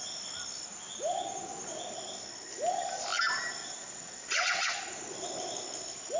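Rainforest ambience: an unseen animal gives a short rising hoot about every second and a half, over steady high-pitched insect calls. A few sharp clicks or rustles stand out, the loudest a quick run of three about halfway through.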